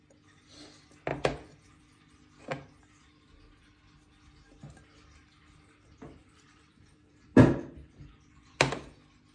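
About six short knocks and clinks from a glass jar of gummy treat bones being handled, spaced one to two seconds apart, with the two loudest near the end, over a faint steady hum.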